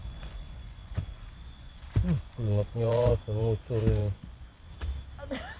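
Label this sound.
digging tool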